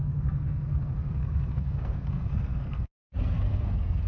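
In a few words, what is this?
car engine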